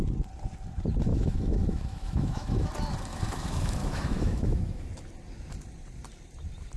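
Wind buffeting and handling noise on a handheld microphone: irregular low thumps and rumble, with a hiss swelling in the middle and fading. The sound cuts out completely for an instant near the end.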